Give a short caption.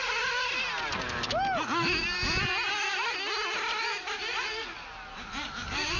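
Small nitro engines of two RC GT race cars, a Hot Bodies RGT8 and a Mugen MGT7, running at speed. They rev up and back off over and over, so the high, buzzing pitch keeps climbing and falling.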